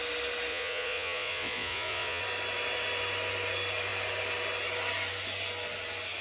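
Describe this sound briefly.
Handheld hairdryer running steadily, blowing wet pour paint across the canvas.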